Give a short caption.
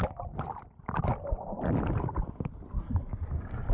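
Sea water splashing and gurgling around a swimmer's camera as it goes under the surface and back up, with many short, sharp splashes and muffled churning from underwater.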